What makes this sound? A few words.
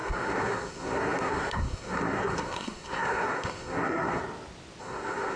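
breathing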